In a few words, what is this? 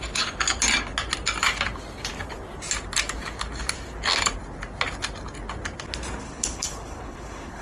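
bike light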